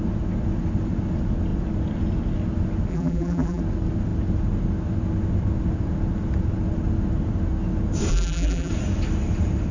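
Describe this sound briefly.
Passenger train heard from inside while it rolls slowly through a station.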